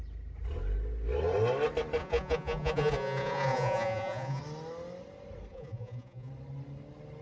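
Subaru WRX's FA20 turbocharged flat-four, heard through an aftermarket MAPerformance J-pipe and the stock catback exhaust, launching from a standstill. It idles, then revs up sharply and holds high revs with a rapid stuttering pulse. The revs dip and climb again as the car pulls away, and the exhaust fades as it drives off.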